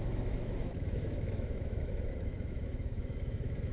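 Motorcycle engine running steadily at low speed on a rutted dirt track, a continuous low rumble with no changes in pace.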